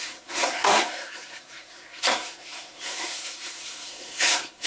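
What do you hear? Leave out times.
Rustling and handling noises of objects being picked up and moved, with several short scrapes and light knocks.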